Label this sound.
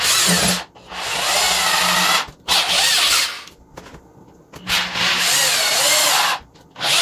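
electric drill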